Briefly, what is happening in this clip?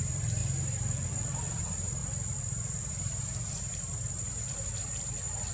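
Steady forest ambience: a constant high-pitched insect drone over a low, even rumble, with no distinct calls.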